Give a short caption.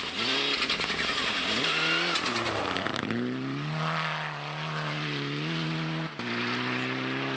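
Rally cars driven flat out on a loose-surface stage, one after another, engines revving hard, with the pitch climbing through the gears and dropping as the drivers lift for corners. There are several abrupt breaks where the sound jumps from one car to the next.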